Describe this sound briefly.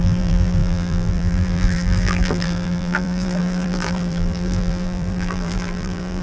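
A boat's engine idling with a steady hum, under a low rumble of wind on the microphone. A few light clicks are scattered through it.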